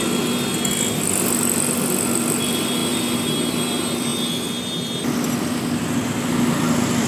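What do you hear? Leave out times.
Street traffic, with a vehicle engine idling as a steady low hum throughout.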